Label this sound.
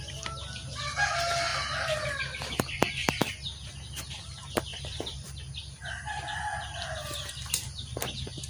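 rooster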